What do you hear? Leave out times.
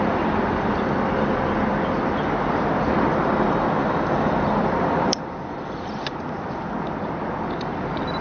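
Diesel locomotive approaching from a distance.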